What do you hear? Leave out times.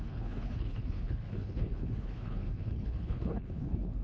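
Steady low rumble of small tour boats' engines as they cruise across the harbour toward the shore, mixed with wind on the microphone and indistinct voices.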